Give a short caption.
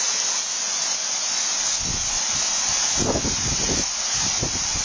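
Heavy rain pouring down onto a wet car park and the roofs of parked cars: a dense, steady hiss, picked up by a phone's microphone.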